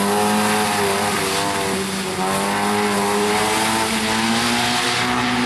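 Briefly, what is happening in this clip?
Honda Civic rally car's four-cylinder engine driven hard at high revs.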